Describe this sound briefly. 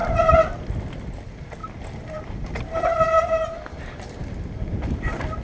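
Mountain bike disc brakes squealing in short, repeated bursts at one fixed high pitch as the brakes are dragged on a descent, over the steady rumble of knobby tyres on a dirt trail and wind on the microphone.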